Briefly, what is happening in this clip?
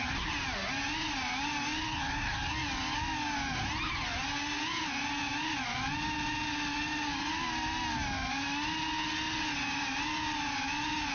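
FPV quadcopter's brushless motors and propellers whining, the pitch wavering up and down with constant throttle changes, heard close up from the camera riding on the drone.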